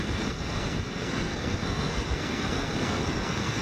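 Loud, steady rush of whitewater rapids at close range, with wind buffeting the microphone.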